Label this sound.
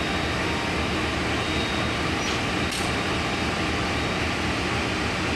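train horn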